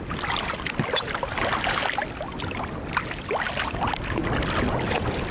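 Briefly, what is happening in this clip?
Water splashing and slapping against a kayak's hull as it moves through choppy, wind-ruffled water, in irregular short splashes over a steady wash of noise.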